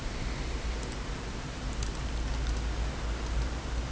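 Steady low hum and light hiss of a quiet room mic, with a few faint computer mouse clicks about two seconds in as the charting software is switched over.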